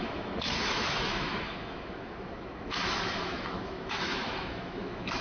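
Honor guards' drill strikes on a stone floor: four sharp cracks a second or so apart, the first the loudest, each ringing out in a long echo through the large stone hall.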